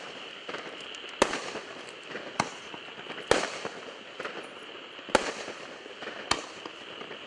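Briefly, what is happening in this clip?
A 16-shot firework cake firing.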